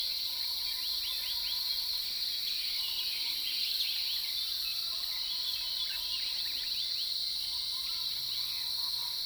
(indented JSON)
{
  "title": "Zhonggua Rd., Puli Township, Nantou County - Early morning",
  "date": "2015-06-11 05:07:00",
  "description": "Early morning, Bird calls, Croak sounds, Insects sounds",
  "latitude": "23.94",
  "longitude": "120.92",
  "altitude": "503",
  "timezone": "Asia/Taipei"
}